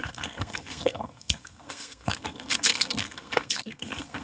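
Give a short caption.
Close-miked wet eating sounds from squid intestine soup: chewing with liquid in the mouth, making dense, irregular squelches and clicks with dripping broth.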